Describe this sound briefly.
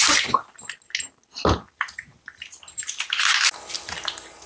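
Kittens eating from ceramic food bowls.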